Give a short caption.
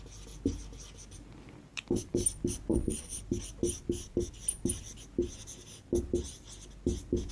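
Marker pen writing on a whiteboard: quick runs of short strokes and taps as a line of text is written out.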